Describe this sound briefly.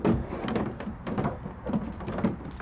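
Irregular knocks, clicks and rubbing as cable plugs and wires are pushed through a wiring hole in a plastic kayak deck and handled against the hull.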